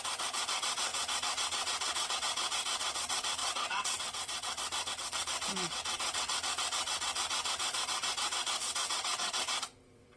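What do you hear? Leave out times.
Spirit box sweeping through radio stations: a loud, rapidly chopping hiss of radio static.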